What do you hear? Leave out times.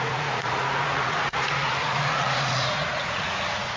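Road traffic from a nearby highway.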